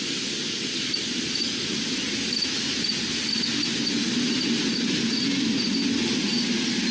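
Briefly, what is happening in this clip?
Steady high drone of insects.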